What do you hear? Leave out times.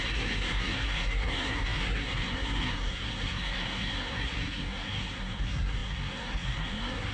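Yamaha SX Viper snowmobile's 700 cc three-cylinder two-stroke engine running at a steady cruise, its pitch wavering slightly.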